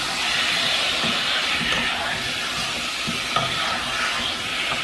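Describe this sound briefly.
Marinated chicken pieces sizzling as they go into hot fried masala in a nonstick pot and are stirred with a wooden spatula, with a few knocks of the spatula against the pot. The sizzling sets in all at once as the chicken goes in.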